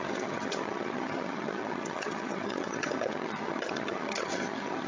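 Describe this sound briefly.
Scissors cutting patterned scrapbook paper, with a few short snips and paper rustles scattered through, over a steady background hiss.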